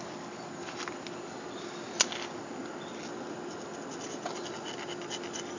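A thin metal tool scraping and picking at the mud-caked action of a recovered muzzleloader rifle: light scratches and a few small ticks, with one sharp metallic click about one and a half seconds in. Over it, a steady high drone of insects.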